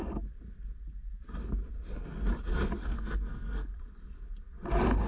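Underwater noise picked up by a diver's camera as the freediver moves along the lakebed: water moving over the housing with a steady low rumble and irregular rushes of noise, swelling louder about four and a half seconds in.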